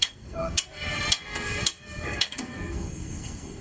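Hammer blows on the steel wheel hub of a KATO crane, about two strikes a second with a metallic ring, stopping a little under three seconds in.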